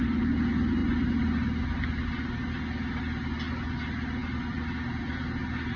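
Steady low hum of running machinery, with a few faint small clicks.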